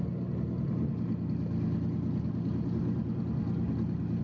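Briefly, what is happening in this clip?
Pagani Zonda-style supercar's engine running at a steady low-speed rumble as the car creeps up close at walking pace.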